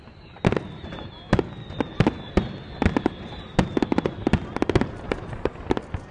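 Fireworks display: a string of sharp bangs and crackles from bursting shells, coming faster and denser near the end, with a thin high whistle through the first half.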